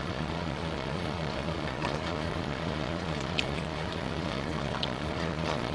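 Steady drone of an idling truck engine, with a few light clicks of a utensil stirring a béchamel sauce in a pot.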